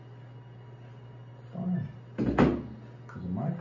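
Short murmured voice sounds around a single loud knock about two and a half seconds in: a handheld microchip scanner set down on the exam table.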